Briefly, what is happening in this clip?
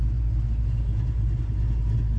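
Car engines running at low speed, a deep steady rumble that shifts pitch a few times.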